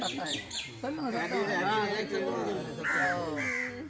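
People talking in a group, with a bird calling in the background, twice near the end.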